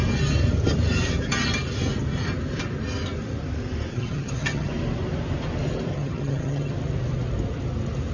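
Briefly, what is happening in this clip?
Street traffic rumbling steadily.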